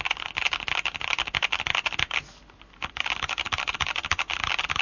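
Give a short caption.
Typing on a Sikakeyb SK1 Castle 60% mechanical keyboard with a CNC aluminium case, FR4 plate, NovelKeys Box Cream linear switches and PBT keycaps.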